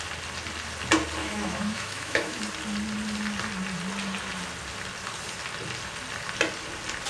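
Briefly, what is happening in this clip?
Lapsi (hog plum) peels sizzling steadily as they fry in a wok, with a wooden spatula knocking and scraping against the pan now and then as they are stirred.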